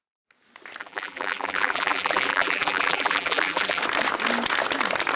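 An audience applauding: clapping breaks in about half a second in, swells quickly and then holds steady and loud.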